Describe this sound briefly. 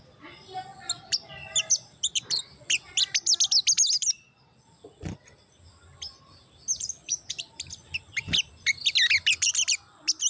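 Brown-throated sunbird (sogon) singing rapid, high 'cuit cuit' chirping phrases in repeated bursts, over a steady high thin whine.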